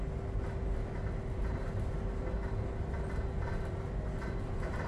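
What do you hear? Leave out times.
Steady low rumble with a constant droning hum: the machinery of a large ship underway, heard from indoors through window glass.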